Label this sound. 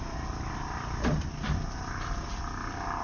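kitchen utensils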